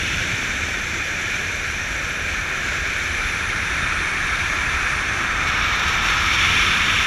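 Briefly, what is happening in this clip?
Wind rushing steadily over the camera microphone during a descent under an open parachute canopy.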